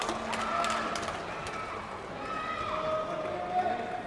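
Sports hall ambience: distant voices and chatter carrying in a large hall, with scattered sharp taps in the first second or so.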